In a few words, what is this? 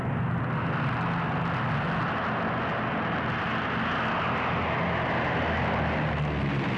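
airplane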